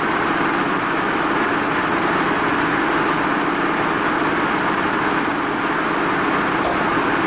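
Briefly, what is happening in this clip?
Mitsubishi Fuso Rosa minibus running, heard from inside the cabin: a steady engine and road noise.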